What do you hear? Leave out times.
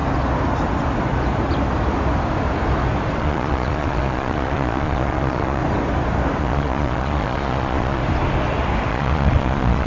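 Boeing 787's jet engines at idle thrust as it taxis, a steady, even rumble with a faint hum.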